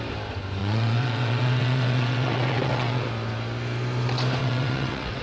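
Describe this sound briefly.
Snowmobile engine revving up and running loudly and steadily.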